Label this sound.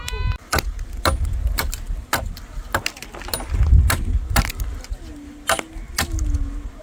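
hammering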